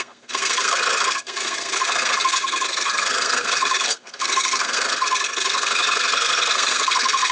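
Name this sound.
file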